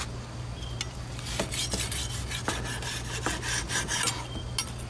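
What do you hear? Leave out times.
Chef's knife slicing through a block of grilled halloumi on a wooden cutting board, with scraping strokes, sharp taps of the blade on the board and clinks of a metal carving fork.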